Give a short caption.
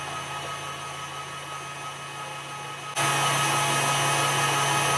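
Electric stand mixer running at high speed, its wire whisk beating eggs and sugar in a steel bowl: a steady motor hum with whirring.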